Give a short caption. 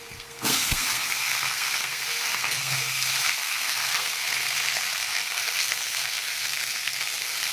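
Malabar spinach and potato pieces frying in hot oil in a kadai.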